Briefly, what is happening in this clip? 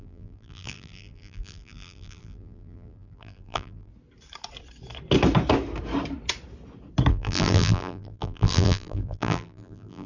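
A homemade hinged wooden metal brake being folded over to bend a thin metal strip.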